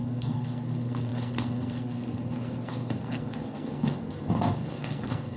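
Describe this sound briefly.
Kitchen scissors snipping through bubble wrap, with the plastic crinkling as it is cut and pulled off a small cardboard box: scattered sharp snips, clicks and rustles. A steady low hum runs underneath.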